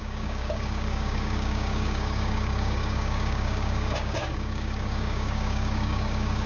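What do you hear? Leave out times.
Kubota M6060 tractor's diesel engine running steadily while the grapple's repaired hydraulic cylinder is worked, closing the grapple jaw.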